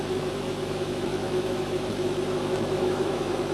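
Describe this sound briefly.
Steady machine hum with several fixed tones over a hiss, unchanging throughout; no bird calls.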